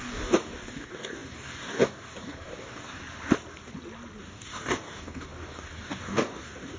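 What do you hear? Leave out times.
Shallow muddy water splashing and sloshing as people wade and grope for fish.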